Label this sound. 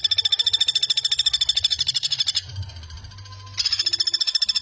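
woodpecker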